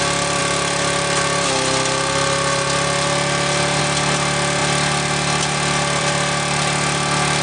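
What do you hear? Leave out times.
Lawn mower engine running at speed while branches are pushed down a funnel into its spinning blade and chipped, giving a steady noise of wood shredding over the engine.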